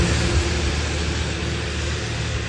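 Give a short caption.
Freightliner M2 tank truck's engine running as the truck drives away, its low rumble fading steadily into the distance.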